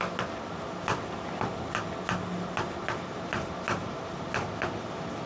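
Chalk clicking against a chalkboard while words are written: about a dozen short, faint, irregularly spaced clicks as the chalk strikes the board.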